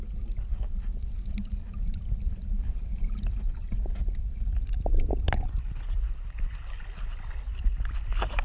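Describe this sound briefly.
Water sloshing and gurgling around a camera held just under the surface, sounding muffled, over a steady low rumble with many irregular clicks and knocks.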